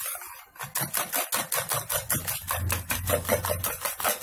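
Wire whisk beating runny pancake batter by hand in a plastic bowl, the wires clicking against the bowl in a quick, even rhythm of about six strokes a second, starting about a second in.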